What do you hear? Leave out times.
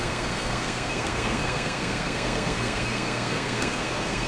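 Steady machine noise with a thin, high, unchanging whine. A few faint taps of a knife on a wooden cutting board sound over it as fish fillets are sliced.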